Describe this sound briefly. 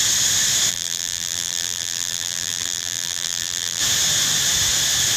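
A steady insect chorus: a continuous high-pitched drone in several pitches that holds without a break.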